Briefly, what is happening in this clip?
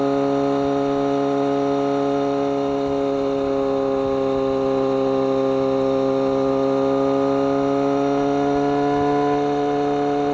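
BMW K1200R motorcycle's inline-four engine and exhaust pulling under way.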